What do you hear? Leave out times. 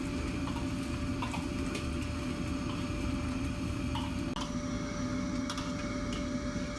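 A commercial wok stove's burner and blower run with a steady roar and hum. A metal ladle clinks against the wok at irregular moments while chillies and meat are stir-fried.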